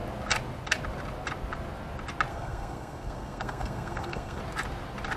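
Irregular faint clicks and ticks of a small Phillips screwdriver working the battery-cover screw on a plastic toy keyboard.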